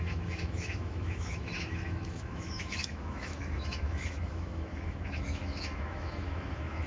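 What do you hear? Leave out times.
Small birds chirping and twittering, many short high calls scattered throughout, over a steady low hum.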